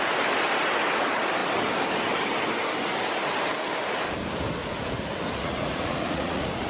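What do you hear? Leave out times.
A waterfall in heavy flow, with a loud, steady rush of falling water.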